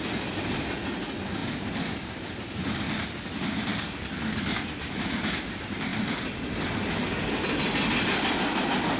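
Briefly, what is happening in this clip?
Freight cars of a CSX manifest train rolling past.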